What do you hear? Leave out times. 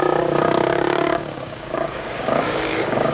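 Off-road enduro motorcycle engine revving under load on a steep climb.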